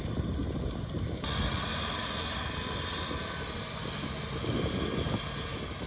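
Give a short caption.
Kubota M6040SU tractor's diesel engine running under load as it pulls a rotary tiller through wet rice-field soil.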